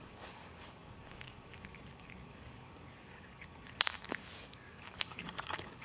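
Cat biting and crunching dry cat kibble: two sharp crunches about four seconds in, then a quick run of small crunches and clicks near the end.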